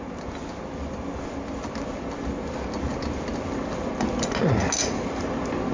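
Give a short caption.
Hand ratchet and socket working the top-cover bolts of a Harley-Davidson Evolution rocker box: faint, irregular ratchet ticks and small metal clinks.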